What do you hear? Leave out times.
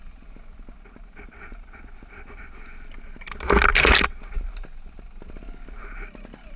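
Mountain bike rolling downhill over a rough grassy dirt trail, its tyres crunching and the frame and chain rattling with many small clicks over the bumps.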